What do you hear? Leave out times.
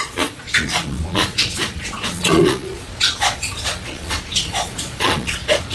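Two people eating janchi guksu noodles: many short clicks and smacks of chopsticks and chewing.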